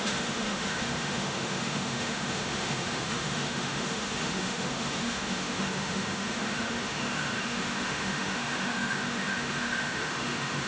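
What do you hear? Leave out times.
A 30–40 tonne-per-day rice mill production line running: a steady low hum under an even rushing clatter of its motors, fans and milling machines.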